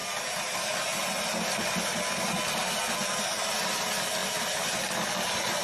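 Electric hand mixer running steadily, its twin beaters whisking Yorkshire pudding batter of flour, eggs, milk and water in a bowl.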